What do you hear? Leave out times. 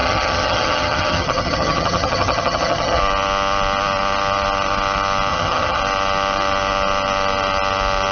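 Motorized bicycle's YD100 engine running steadily at cruising speed.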